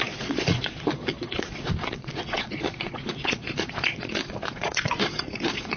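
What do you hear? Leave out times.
Close-miked eating of a double-patty bacon cheeseburger: biting, chewing and crunching, with many small wet clicks and smacks of the mouth.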